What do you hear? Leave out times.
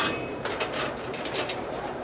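Heavy cast stainless steel grill grates being lifted off a gas grill and set down: a series of metal clanks and rattles.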